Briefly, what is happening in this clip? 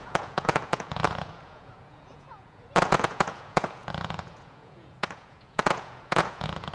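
Professional fireworks display: volleys of sharp aerial bursts and bangs in quick clusters.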